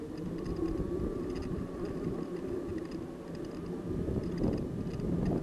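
Electric mountain bike riding a rough dirt trail under part motor power, with loud wind buffeting the microphone over the rumble and rattle of the ride and a faint steady motor whine.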